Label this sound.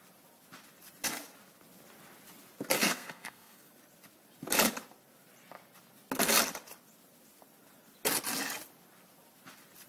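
snow shovel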